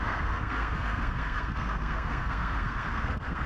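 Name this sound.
car exhaust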